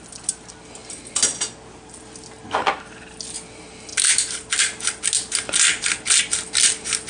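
A fork knocking against a ceramic plate as a chuck roast is turned over, then a glass seasoning shaker shaken over the meat in quick, even shakes, about four a second, through the second half.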